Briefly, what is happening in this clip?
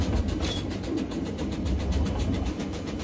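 Wiscasset, Waterville & Farmington No. 9, a two-foot gauge Forney steam locomotive, working steam under way: rapid, even exhaust beats from its stack over the rumble of the train running on the rails.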